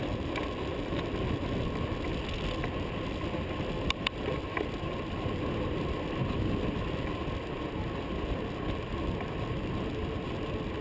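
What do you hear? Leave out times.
Steady rumble of wind buffeting the microphone and tyre noise from a bicycle rolling along an asphalt road, with a few sharp clicks from the bike scattered through.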